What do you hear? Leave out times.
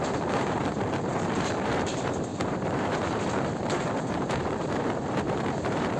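Loud, steady wind noise on a microphone held outside the window of a moving passenger train, over the constant running rumble of the coach on the track.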